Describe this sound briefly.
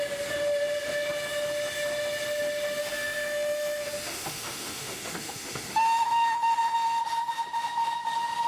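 Several steam locomotives' whistles blown in long blasts one after another, at different pitches: a high whistle, a lower one and a deep one, sometimes two sounding together, over hissing steam.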